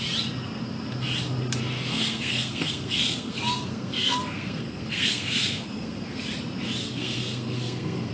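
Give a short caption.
Birds chirping: quick runs of short, sharp chirps repeated throughout, with a few faint short rising whistles, over a low background hum.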